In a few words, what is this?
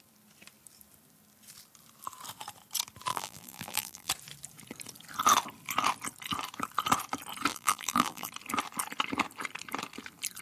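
chewing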